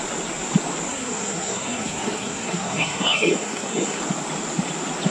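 Jungle riverside ambience: a steady hiss of water and air under a constant high-pitched insect whine, with a short bird chirp about two and a half seconds in and a few faint ticks.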